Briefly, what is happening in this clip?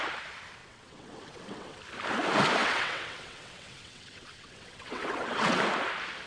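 Sea waves.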